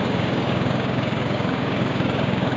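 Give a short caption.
Engine-driven power corn sheller running steadily, a constant machine drone with a low hum and no change in pace.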